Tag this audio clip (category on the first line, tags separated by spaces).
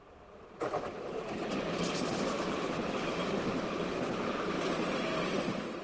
Sound effects > Vehicles
ambience atmosphere city field-recording France passing public-transportation rail railway Sevres soundscape suburban town traffic train tram tramway urban wheels